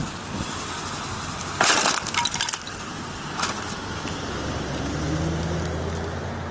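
The tyre of a 1985 Chevrolet Caprice rolls over a small wooden bird house and crushes it: a loud crack and splintering about one and a half seconds in, followed by a few smaller cracks. In the second half a low car engine hum is heard, with a slowly rising note.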